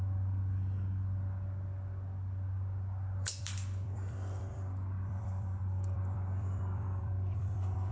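A catapult shot: one sharp crack and a second, weaker crack about a quarter of a second later, heard over a steady low hum.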